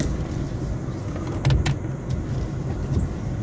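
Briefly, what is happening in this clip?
Car cabin sound as the car creeps forward at low speed: a steady low engine and road rumble.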